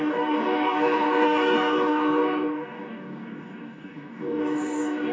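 A Union Pacific locomotive's Nathan Airchime air horn sounding. One long blast cuts off about two and a half seconds in, and after a pause of about a second and a half, filled with train rumble, a second long blast begins.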